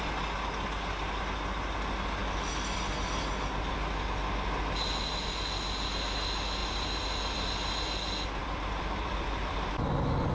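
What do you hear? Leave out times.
A single-car KiHa 40 diesel railcar rolling slowly into the platform, its engine and wheels running.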